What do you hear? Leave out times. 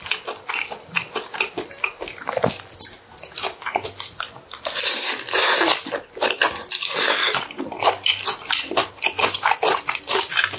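Close-miked chewing and crunching of steamed and braised stingray, many quick wet bites and clicks.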